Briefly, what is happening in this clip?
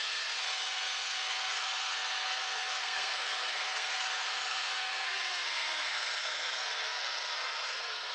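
DeWalt 14-inch cold cut (dry cut) chopsaw with a 79-tooth metal blade starting up and cutting through a metal pipe, fed with just the weight of the hand: a loud, steady cutting sound with high ringing tones.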